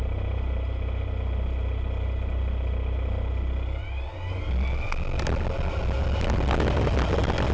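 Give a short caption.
Rotax 912 ULS flat-four engine and propeller of an Aeroprakt A22LS Foxbat ultralight running steadily at low power, heard from inside the cockpit.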